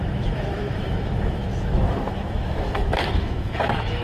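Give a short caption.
Skateboards rolling on concrete with a low wheel rumble, broken by sharp board clacks and impacts.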